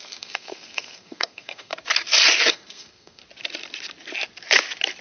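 Hot Wheels blister pack being torn open by hand: crinkling plastic and tearing card, with a loud tear about two seconds in and a sharp crackle near the end.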